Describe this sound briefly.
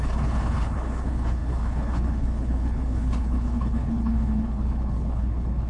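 Cessna 172's engine and propeller at low taxi power, heard inside the cabin.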